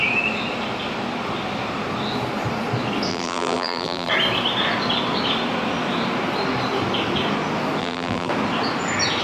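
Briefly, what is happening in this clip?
Small birds chirping and singing in short bursts now and then, over a steady background hiss.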